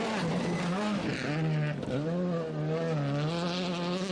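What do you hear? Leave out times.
Rally cars driving hard on a gravel stage, one after another, engines revving up and dropping back repeatedly through gear changes, with tyres working on the loose surface. The sound breaks off abruptly several times as one car's pass gives way to the next.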